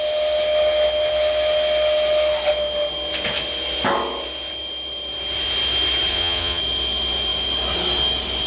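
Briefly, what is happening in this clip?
CNC drilling machine's spindle milling a circular cut in steel plate with an end mill: a steady whine over a hissing cutting noise that swells and fades as the cutter works around the ring.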